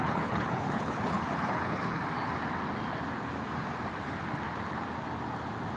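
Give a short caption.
Steady urban road traffic noise.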